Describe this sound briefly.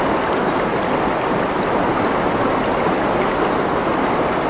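Shallow river water running over and between rocks in a riffle: a steady, unbroken rush of flowing water.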